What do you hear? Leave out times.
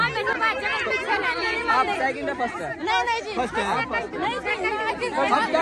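Several women talking loudly over one another at once, an overlapping crowd of voices arguing over who won the race.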